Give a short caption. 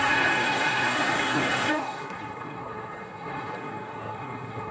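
Train running with a steady rumble.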